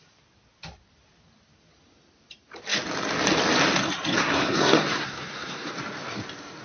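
Märklin model E 41 electric locomotive and its freight wagons pulling away: after a couple of faint clicks, the small motor and the wheels start up about three seconds in with a dense whirring rattle on the track, loudest at first.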